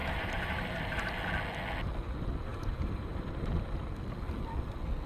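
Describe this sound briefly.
Mountain bike riding fast down a dirt trail, heard through an action-camera microphone: wind buffeting the mic over a steady rumble of tyres on dirt.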